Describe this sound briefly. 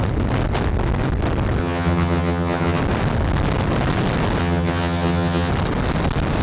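Wind noise buffeting the onboard camera's microphone on a Honda NC700X motorcycle at highway speed, mixed with the bike's running and road noise.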